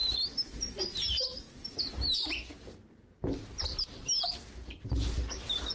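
Birds chirping: short, repeated high chirps that come in clusters, broken by a moment of dead silence about halfway through.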